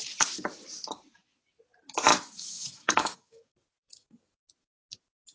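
Two short bursts of rustling with sharp clicks close to the microphone, about two seconds apart, then a few faint ticks: handling noise from movement at a desk.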